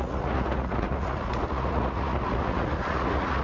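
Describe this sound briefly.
Wind rushing over the microphone on a moving motorcycle, with the steady drone of the engine and road underneath at cruising speed.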